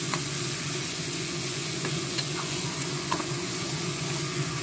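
Chicken pieces sizzling in hot oil in a nonstick wok while a wooden spatula stirs them, with a few faint taps and scrapes of the spatula on the pan. A steady low hum lies underneath.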